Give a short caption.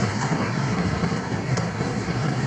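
Steady engine and road noise heard from inside a moving vehicle's cabin, a low, even rumble.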